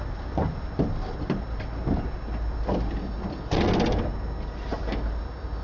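A run of footsteps on concrete, then, about three and a half seconds in, the lorry's cab door is slammed shut with a loud bang.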